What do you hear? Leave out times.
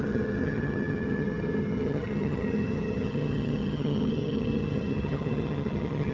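Honda CR250R dirt bike's two-stroke single-cylinder engine running at a steady, even pitch while cruising.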